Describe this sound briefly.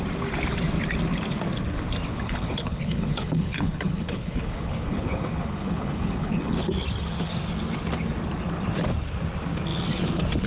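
Kayak on open water: a steady low rumble of wind and water against the hull, with scattered sharp clicks and knocks from handling on board.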